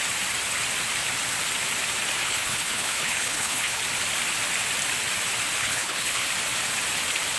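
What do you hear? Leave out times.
Steady rain falling: an even hiss with no breaks or separate sounds.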